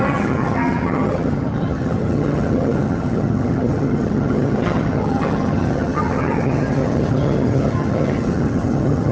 Soundscapes > Urban
Commuters at Lindner soundscape
The sounds of people going about their day and buses picking up students at the Lindner College of Business. Recorded on Samsung Galaxy A36 5G and edited in Audacity.
People, Soundscape